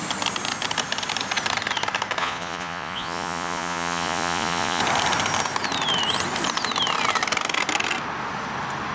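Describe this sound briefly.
Electric motor and propeller of a radio-controlled model biplane running up and down in several bursts during a taxi test, each burst with a whine that climbs in pitch as the throttle opens and falls as it closes.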